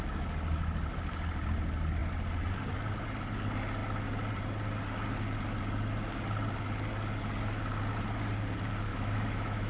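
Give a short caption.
Motorboat engine running steadily.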